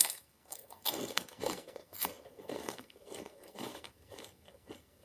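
Crunchy Flaming Hot Monster Claws corn snack bitten into and chewed: a loud crunch at the first bite, then chewing crunches about twice a second that fade toward the end.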